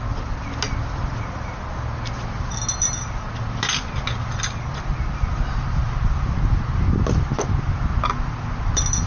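Scattered light metallic clinks and knocks of hand tools and metal parts being handled on a wooden workbench, two of them with a brief high ring, over a steady low rumble.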